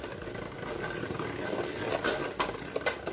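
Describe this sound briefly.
Two Beyblade Burst spinning tops, one a Tornado Wyvern, whirring and scraping as they circle the plastic stadium floor.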